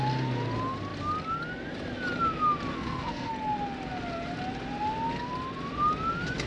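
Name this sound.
siren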